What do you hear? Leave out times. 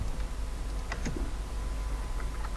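A few faint, scattered computer keyboard keystrokes and clicks over a steady low hum.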